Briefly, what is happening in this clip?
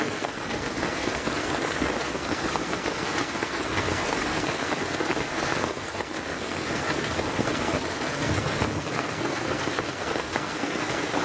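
Steady rain falling, heard from under the roof of an open-sided hut.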